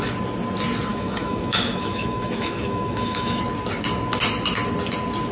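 A utensil mashing and stirring softened butter and blue cheese in a small ceramic bowl, with soft scraping and a few light clicks against the bowl, the sharpest about one and a half seconds in and between three and a half and four and a half seconds in.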